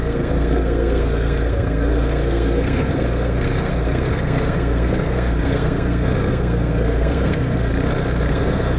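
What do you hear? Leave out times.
Small Chinese 150 cc ATV engine running steadily while the quad rides along, loud and close to the microphone.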